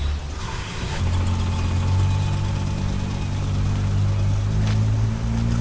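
An engine running steadily at low speed, coming in louder about a second in, its pitch stepping up slightly near the end.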